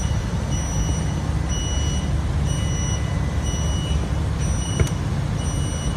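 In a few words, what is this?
background noise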